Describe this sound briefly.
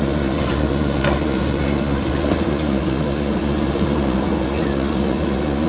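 JCB backhoe loader's diesel engine running steadily as the backhoe digs soil from a drain trench.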